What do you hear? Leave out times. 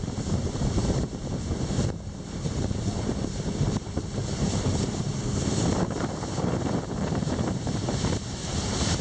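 Wind buffeting the microphone on a speedboat under way, over the steady hum of its engine and the rush of water past the hull. The wind noise rises and falls in gusts.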